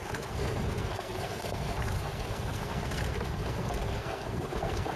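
A vehicle rolls down a gravel track with a steady low rumble from its engine and tyres on the loose gravel, and a few faint clicks of stones. Wind buffets the microphone at the open window.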